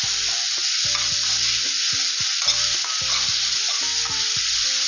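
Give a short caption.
Sliced vegetables sizzling in hot oil in a stainless steel kadai while a steel spoon stirs and tosses them.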